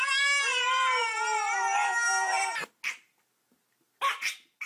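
Husky giving one long, wavering howl, its 'talking' call to the baby, that slides slowly down in pitch and stops abruptly about three seconds in. A few short loud vocal bursts follow near the end.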